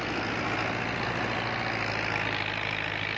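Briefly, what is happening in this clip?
Batala thresher, tractor-driven through belts and pulleys, running steadily under load as crop sheaves are fed in, its threshing drum and blower making a dense, continuous mechanical noise over the working New Holland 640 tractor engine that powers it.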